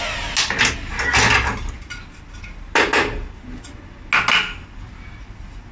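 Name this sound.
router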